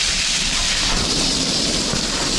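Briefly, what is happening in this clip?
Water spraying from a hose onto something being washed of pine needles.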